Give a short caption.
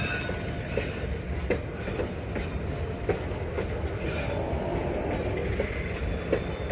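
Freight train of covered box wagons rolling slowly past close by: a steady rumble of wheels on rails with rail-joint clicks. High-pitched wheel squeal comes and goes several times as the wagons take the curve.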